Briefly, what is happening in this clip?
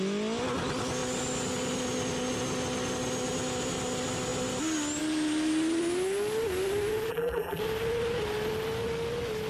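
A vehicle engine revving.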